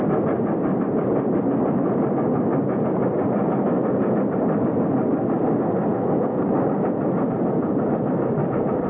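Steady, loud rumbling noise with no words or distinct events.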